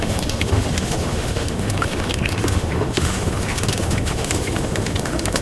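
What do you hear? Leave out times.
Steady pouring, trickling water, used as the masking background track of a subliminal affirmation recording.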